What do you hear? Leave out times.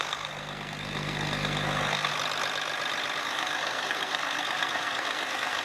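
The Caterpillar six-cylinder turbo diesel of a 1990 Peterbilt semi idling steadily, freshly started after months of sitting.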